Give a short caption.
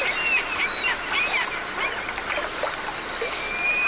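Birds chirping and calling, many short arched whistled calls overlapping throughout, with a few brief louder noises now and then.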